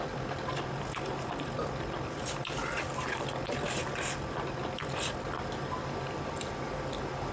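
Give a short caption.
A person chewing and biting food close to the microphone.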